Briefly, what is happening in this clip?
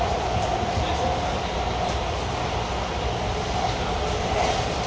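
MARTA CQ311-series Hitachi railcar running on the rails, heard from inside the car.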